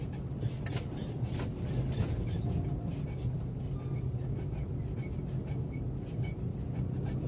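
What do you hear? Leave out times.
Cabin noise of a moving vehicle: a steady low engine-and-road drone, with frequent short rattling clicks throughout.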